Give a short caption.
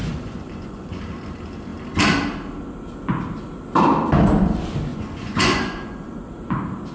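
Tennis racket striking balls in repeated backhand practice.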